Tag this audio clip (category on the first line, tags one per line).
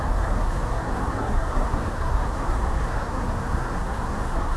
Soundscapes > Nature
natural-soundscape
nature
phenological-recording
raspberry-pi
soundscape